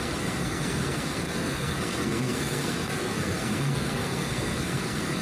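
Steady background room noise: an even hiss with a low hum, and a faint click about two and a half seconds in.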